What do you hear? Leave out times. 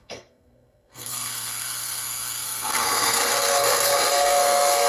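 Prewar Lionel 259E O-gauge locomotive running on tinplate track, a steady motor hum with the clatter of wheels on rail.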